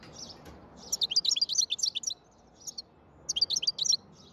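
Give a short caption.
European goldfinch singing.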